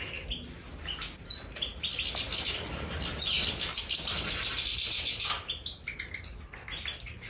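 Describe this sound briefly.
European goldfinches (Major goldfinch colour mutations) twittering and calling in an aviary: many short chirps throughout.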